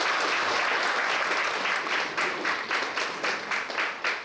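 Audience applauding: a dense wash of clapping that after about three seconds settles into rhythmic clapping in unison, about four claps a second.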